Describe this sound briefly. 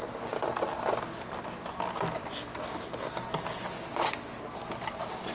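Scattered light clicks and knocks of hand work on the engine's plastic upper intake breather as it is worked loose.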